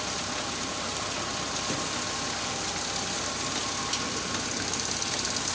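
Orange washing and brushing machine running steadily: rollers turning and water spraying over the fruit, a dense, even machine noise with a faint hum, and one brief knock about two seconds in.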